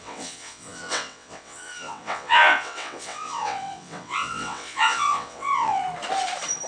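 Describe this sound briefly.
Rhodesian Ridgeback puppy whimpering.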